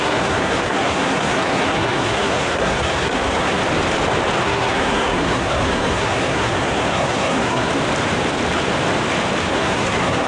Punto Franco Nord, Trieste, Italy - intense rain in hall
waiting for the rain to end
(SD702, AT BP4025)